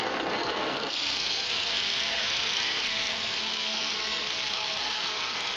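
Old circular sawmill running, its large circular head saw cutting into wood about a second in: a loud, steady high hiss with a faint whine over the mill's machinery.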